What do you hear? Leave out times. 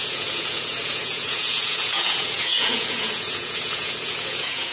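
Bitter gourd pickle still sizzling in a hot kadhai just after the gas is turned off, with a steady hiss and a few sharp scrapes of a metal spatula as it is scooped onto a plate.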